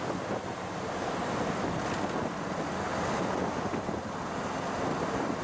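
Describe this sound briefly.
Steady rush of wind and road noise from a 1978 Triumph Spitfire 1500 driving along a country road, with its four-cylinder engine faintly underneath.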